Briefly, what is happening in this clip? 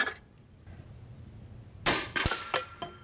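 A Steyr LG110 PCP air rifle firing a string of shots, with pellets clanking into small steel sheep silhouette targets and a drink can and knocking them off. Some hits leave a short metallic ring.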